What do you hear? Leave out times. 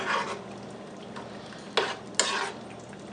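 A spoon stirring a pot of thick, simmering vegetable stew, clinking and scraping against the pan in short bouts, with a louder scrape late on. A soft, even hiss of the simmering pot comes first.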